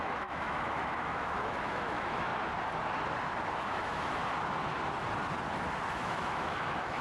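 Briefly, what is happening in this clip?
Boeing 747's four jet engines on final approach, a loud, steady rush with a high whine laid over it.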